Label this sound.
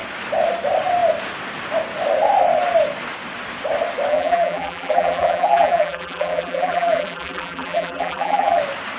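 spotted dove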